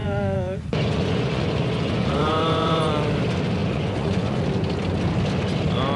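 An old car driving over a bumpy dirt track, its engine and rattling body making a steady, noisy rumble. Three short wavering pitched sounds rise over it: one near the start, one about two seconds in, and one from about five and a half seconds in.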